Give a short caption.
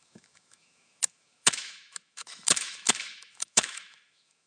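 Silver Desert Eagle BB pistol firing a string of shots.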